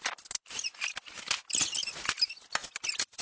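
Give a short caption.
Close, dense rustling and crackling as things are handled right by the microphone, coming in several stretches.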